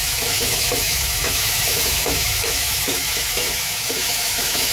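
Cooked-down onion-tomato masala sizzling in oil in a pan while a spatula stirs it, with light irregular taps and scrapes of the spatula against the pan. The tomatoes have cooked through and the oil has separated to the surface.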